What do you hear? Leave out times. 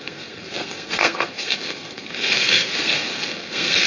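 Brambles and vines rustling and crackling as they are pulled and dragged through dense undergrowth.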